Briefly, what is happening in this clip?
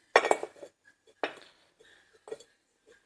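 Metal clinks of a Ford Transit rear wheel hub being located onto a new brake disc.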